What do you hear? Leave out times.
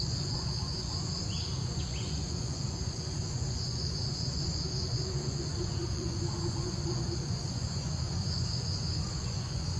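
Steady chorus of insects.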